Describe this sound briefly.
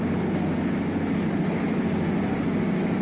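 Large river passenger boat's diesel engine running hard under way, a steady loud drone with the rush of the churning wake water.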